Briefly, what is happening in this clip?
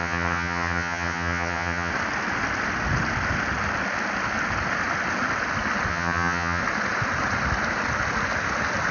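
Creek water running and splashing over a low rock ledge in small cascades.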